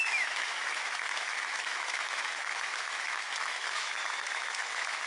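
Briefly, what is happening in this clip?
Theatre audience applauding, dense steady clapping from a large crowd.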